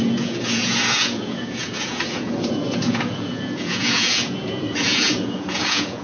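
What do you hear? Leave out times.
Opinel No. 8 folding knife blade push-cutting through a strip of paper, making a string of rasping hisses.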